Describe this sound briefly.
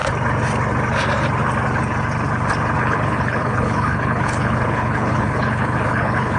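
Small boat's engine idling steadily.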